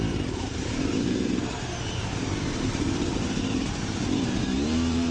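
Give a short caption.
Sherco enduro motorcycle engine revving up and down again and again as the bike works its way up a rocky stream bed, with water splashing under the wheels.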